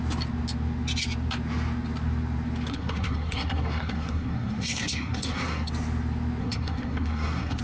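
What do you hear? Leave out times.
Handling of a 1/8 scale RC buggy chassis and its parts: faint, scattered clicks and knocks of plastic and metal as the car is turned over and a rear shock is fitted.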